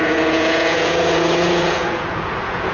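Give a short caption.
A motor vehicle drives past close by: its engine note is steady.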